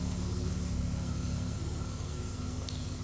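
Water at a rolling boil in a large aluminium pot of cut green beans, a steady bubbling, with a low steady hum beneath.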